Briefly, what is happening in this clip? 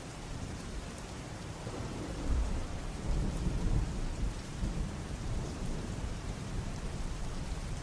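Steady rain with rolling thunder.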